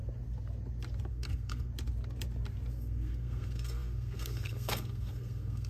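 Store background sound: a steady low hum with scattered light clicks and taps, a few sharper ones partway through.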